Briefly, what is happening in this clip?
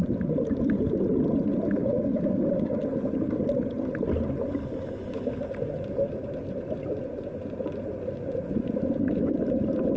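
Muffled underwater noise through a camera's waterproof housing.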